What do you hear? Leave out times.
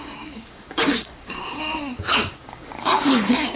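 Pug puppy barking.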